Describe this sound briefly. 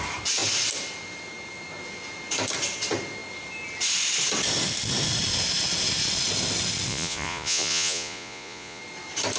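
Fully automatic laser saw segment welding machine welding segments onto a steel saw blade core.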